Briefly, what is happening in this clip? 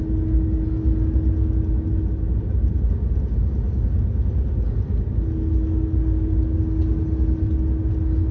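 Passenger train running at speed, heard from a coach window: a steady low rumble of wheels on the rails.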